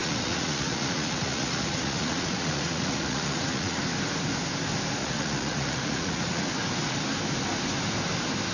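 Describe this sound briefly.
Steady rushing of water from a waterfall and the foaming stream running over rocks below it, an even wash of noise with no breaks.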